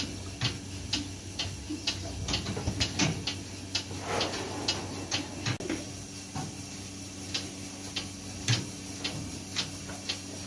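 Cattle feeding at a metal headlock feed barrier: a run of sharp, uneven clicks and crunches, about two or three a second, over a steady low hum, with a brief rustle about four seconds in.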